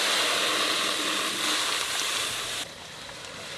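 Water poured into a hot iron kadai over a wood fire, hissing loudly as it flashes to steam on the hot metal; the hiss drops off sharply about two and a half seconds in, leaving quieter pouring.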